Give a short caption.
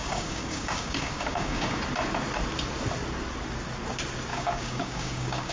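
A goat's hooves knocking and clicking on a small wooden stool as it climbs up and shifts its footing.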